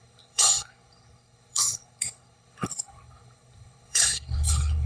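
A metal fork clinking on a glass plate while eating: several short sharp clinks spaced about a second apart, then a louder knock about four seconds in with a brief low rumble after it.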